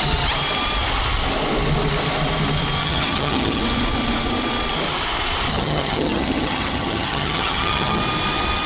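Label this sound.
cordless drill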